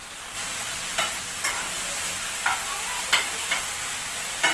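Boiled broccoli frying in oil in a pan, a steady sizzle as its water cooks off, with a spoon clicking and scraping against the pan about six times as it is stirred.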